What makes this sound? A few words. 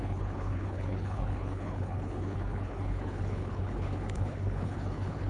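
train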